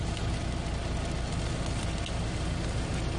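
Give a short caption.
Barbecue-sauced meat sizzling and crackling over hot charcoal on a wire mesh grill grate, with a few short sharp clicks as metal tongs touch the meat and grate.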